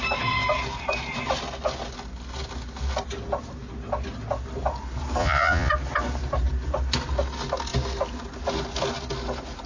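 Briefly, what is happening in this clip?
Shojo chabo (Japanese bantam) hen clucking in short, repeated calls.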